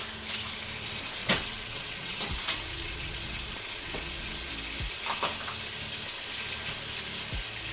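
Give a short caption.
Kitchen tap running into a stainless steel sink during washing up, with occasional clinks and knocks of dishes.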